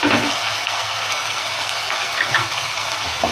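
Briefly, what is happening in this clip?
Ginger-garlic paste and onions sizzling in hot oil in a pot while being stirred with a spatula.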